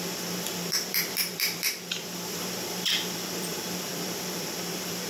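A pet parrot making short, sharp clicks: a quick run of five about a second in, then a single one about two seconds later. A faint steady hum lies underneath.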